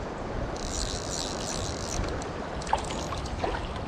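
Shallow river water rushing and lapping steadily close to the microphone, with a brief brighter hiss about a second in and a couple of faint ticks near the end.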